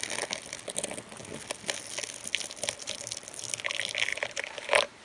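A thin stream of just-boiled water poured from a height into a gaiwan of sheng pu-erh tea leaves, splashing and pattering on the water's surface. The pour stops suddenly about five seconds in.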